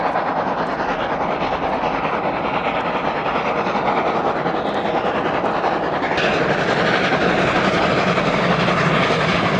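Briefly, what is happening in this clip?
Two steam locomotives double-heading a passenger train.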